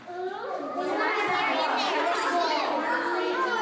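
Several young children talking and calling out at once, their voices high-pitched and loud from about half a second in.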